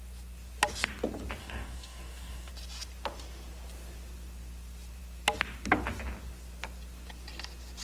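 Pool shots: two quick clusters of sharp clacks about five seconds apart, each a cue tip striking the cue ball followed by billiard balls colliding. A few lighter single ball clicks fall between them.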